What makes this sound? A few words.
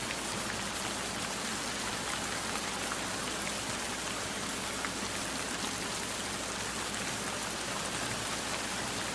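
hiss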